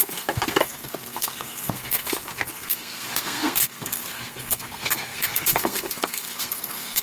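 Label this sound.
caulking gun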